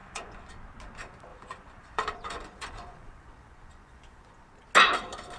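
Scattered light metallic clinks and knocks from tools and material being handled, with a louder ringing clink about four and a half seconds in.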